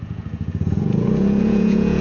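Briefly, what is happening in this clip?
Motorcycle engine running.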